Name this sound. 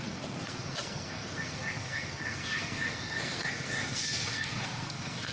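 ambient noise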